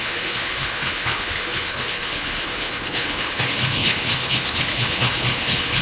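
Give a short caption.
Paintbrush scrubbing watercolour on paper.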